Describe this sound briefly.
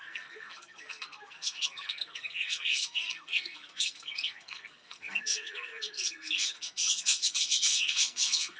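A group of birds chattering and squawking: a dense, unbroken mass of quick high-pitched calls, with a few harsher squawks mixed in.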